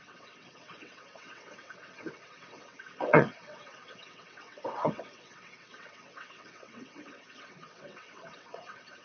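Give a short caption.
Kitchen faucet running while hands are washed at the sink, a faint steady hiss of water.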